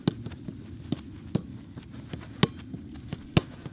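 Footballs being struck on a training pitch: irregular sharp thuds of kicks and passes, two or three a second, the loudest about two and a half and three and a half seconds in.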